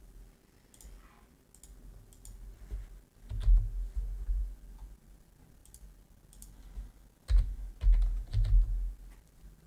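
Computer mouse clicks and keyboard keystrokes at a desk: scattered single clicks, with two louder runs of keystrokes, one about three and a half seconds in and one from about seven and a half to nine seconds.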